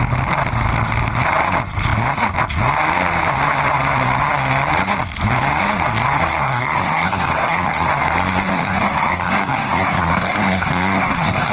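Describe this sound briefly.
Race boat engine running at speed under heavy rushing spray and wind noise, its note wavering up and down.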